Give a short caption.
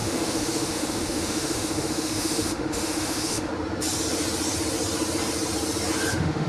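Compressed-air spray gun hissing as it sprays a lamination coat onto a scooter's painted body panels.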